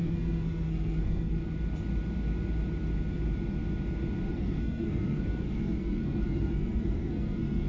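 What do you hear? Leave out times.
Cabin noise of a Boeing 737-800 taxiing, heard from a window seat: its CFM56 engines running at idle and a loud, steady low rumble.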